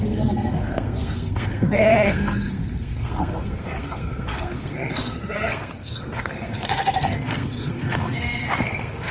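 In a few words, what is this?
sheep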